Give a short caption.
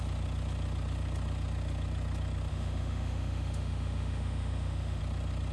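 Lull telehandler's diesel engine idling steadily.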